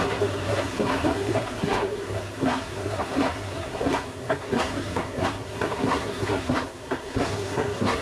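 Front-loading washing machine running with a steady motor and drum hum, while a Nokia 3310 knocks against the steel drum over and over, about two or three irregular hard clacks a second.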